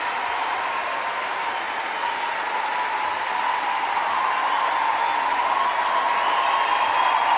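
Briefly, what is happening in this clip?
A large audience applauding and cheering.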